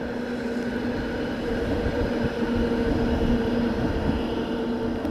Sound effects > Vehicles
Tram 2025-11-02 klo 13.27.55
Sound recording of a tram passing by. Recording done in Hervanta, Finland near the tram line. Sound recorded with OnePlus 13 phone. Sound was recorded to be used as data for a binary sound classifier (classifying between a tram and a car).
Finland, Public-transport, Tram